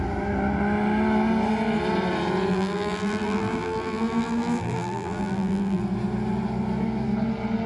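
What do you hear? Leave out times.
Several folkrace cars' engines running hard at high revs as they race around the track, their pitches wavering up and down as they accelerate and shift, with cars passing close by.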